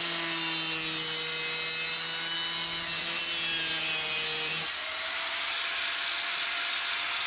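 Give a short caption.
Angle grinder cutting a small piece of sheet metal, running continuously with a steady whine over a harsh grinding hiss.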